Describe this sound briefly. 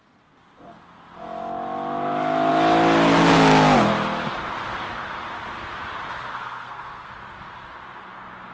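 Cars driving past one after another, three of them accelerating hard with the engine note climbing in pitch as they pass. The last of these is a 2013 BMW E92 M3's V8 through an Eisenmann Race exhaust.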